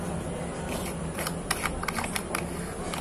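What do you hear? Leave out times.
Nikon FG film SLR being handled.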